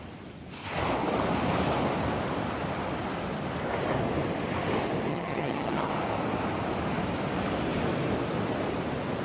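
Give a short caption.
Rushing sound of ocean surf that swells and fades several times, two of the swells setting in suddenly.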